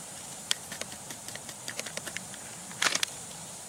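Foil soup envelope crinkling, with scattered small clicks as it is shaken out and handled and a louder crinkle about three seconds in.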